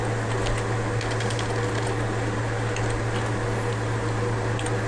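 Computer keyboard being typed on slowly: scattered, faint single keystrokes over a steady low hum.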